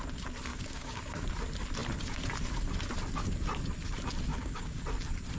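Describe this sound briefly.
A dog panting as it runs alongside a moving bicycle, over a low rumble and many short, irregular clicks and ticks from the ride. A steady thin high tone sits under it all.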